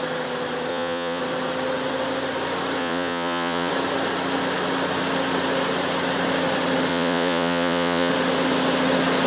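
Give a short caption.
Deutz-Fahr tractor engine running steadily under load, pulling a three-bed potato bed tiller. It grows gradually louder as it draws near, and the noise of the tiller working the soil rises with it.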